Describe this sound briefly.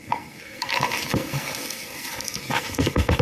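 Live Dubia roaches tumbling into a plastic deli cup as they are tipped out of a plastic container.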